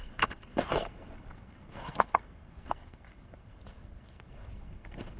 alt reddevitz: strand - the city, the country & me: soundwalk at the beach
the city, the country & me: october 3, 2010